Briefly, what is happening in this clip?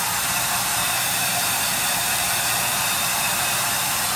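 Handheld hair dryer blowing steadily.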